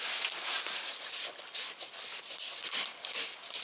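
Orange plastic screw cap being twisted off a plastic antifreeze canister: rubbing and scraping plastic, then a run of sharp clicks and cracks in the last second and a half as the cap breaks open.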